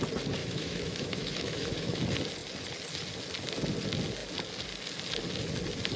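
Bicycle tyres rolling and crunching over a fine-gravel trail, with a lot of small scattered ticks of grit, under wind buffeting the microphone as a fluttering rumble.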